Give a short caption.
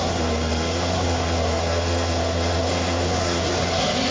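Mitsubishi Canter truck's diesel engine pulling hard up a dirt slope under load, growing louder as it passes close.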